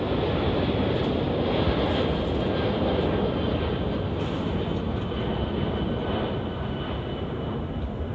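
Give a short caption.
Jet airliner's turbofan engines roaring as it departs.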